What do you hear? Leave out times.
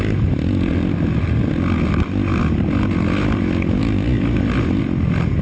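Off-road racing engine running hard at race pace, its revs rising and falling as the rider accelerates and backs off around the dirt track, heard up close from an onboard camera.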